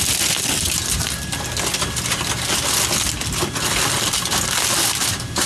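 Aluminium foil crinkling and crackling as it is pressed and crimped by hand over a pan of smoked pork, wrapping the meat partway through the cook. Loudest at the start and again about half a second in.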